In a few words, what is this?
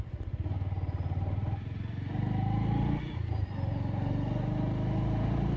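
motorcycle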